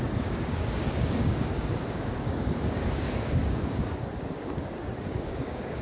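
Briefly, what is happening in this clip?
Waves breaking on a sandy beach as a steady wash of surf noise that swells and eases a little, with wind rumbling on the microphone.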